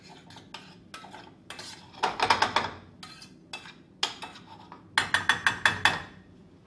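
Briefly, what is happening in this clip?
Spoon stirring garlic in butter in a small stainless steel sauté pan, scraping and clinking against the pan.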